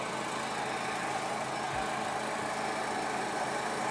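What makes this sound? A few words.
paint sprayer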